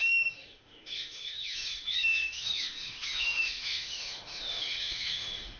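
Caged parakeets squawking: a run of repeated harsh calls, several with a short shrill whistle-like note, with a brief lull about a second in.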